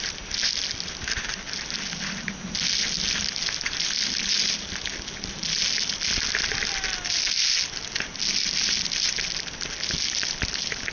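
Wind-blown snow hissing and crackling against a camera lying on the snow, swelling and fading in gusts every second or so, with a few faint clicks near the end.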